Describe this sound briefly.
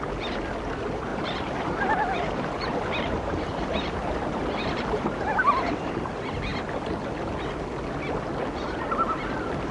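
Fillet knife cutting through a northern pike fillet on a wooden board.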